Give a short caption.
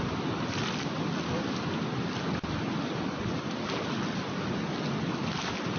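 Steady outdoor rush of wind and fast-flowing river water, with a couple of brief faint clicks.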